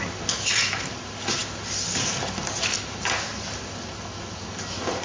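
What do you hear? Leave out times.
Playing cards being laid and slid onto a wooden table.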